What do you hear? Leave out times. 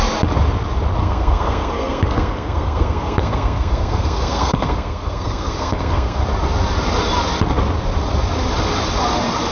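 Aerial fireworks shells bursting in the night sky, about nine sharp bangs at uneven intervals over a steady rumble.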